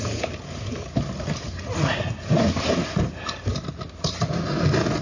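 Cardboard shipping box being handled and turned around on a wooden surface: cardboard scraping with irregular taps and knocks, the sharpest about three seconds in.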